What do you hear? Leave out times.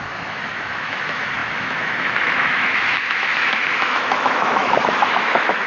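Outdoor traffic ambience.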